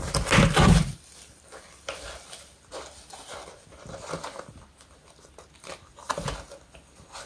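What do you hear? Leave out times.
A cat shifting about inside a cardboard box, its body scraping and rustling against the cardboard walls in irregular bursts.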